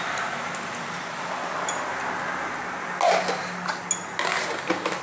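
Light clinks and taps of kitchenware against a nonstick frying pan as cooking oil is poured into the empty pan, the loudest a little past halfway, over a steady faint hiss and hum.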